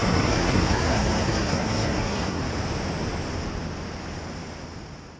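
Steady rush of airflow and engine noise from a Cessna 152 in flight, picked up by a camera mounted outside on the wing. It fades out gradually and drops to silence at the very end.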